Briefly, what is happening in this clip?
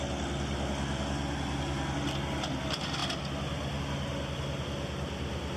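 John Deere 1023E compact tractor's three-cylinder diesel engine running steadily as the tractor drives.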